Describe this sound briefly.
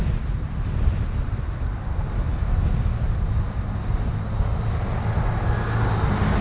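Road and wind rumble from a car driving along a city street.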